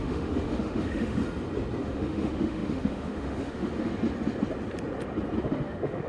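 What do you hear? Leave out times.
Double-deck passenger train crossing a concrete bridge.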